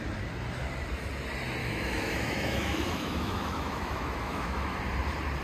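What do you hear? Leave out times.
City street traffic: a steady rumble of passing cars.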